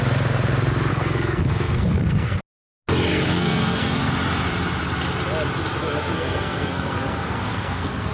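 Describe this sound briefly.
Motor vehicle engines running on a nearby road.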